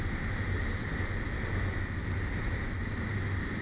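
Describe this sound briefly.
Wind rushing over the microphone together with the scrape of skis on icy, hard-packed snow during a downhill run.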